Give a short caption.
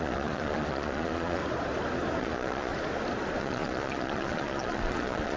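River current rushing steadily: the continuous flowing-water noise of the Gallatin River.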